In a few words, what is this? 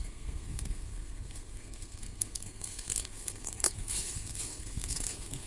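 plastic bag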